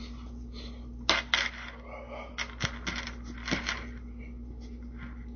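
Short, sharp breaths sucked and pushed through the mouth in three bursts, the loudest about one and a half seconds in: a man panting against the mouth burn of an extremely hot chili chocolate bar.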